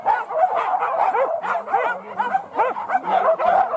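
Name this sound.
dog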